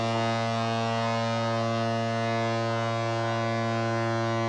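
Ship's horn sounding one long, steady, deep blast across the harbour.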